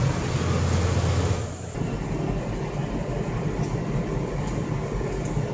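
Case IH Magnum 7140 tractor's six-cylinder diesel engine running while driving, heard from inside the cab. The sound cuts in after a short silence and drops somewhat about one and a half seconds in.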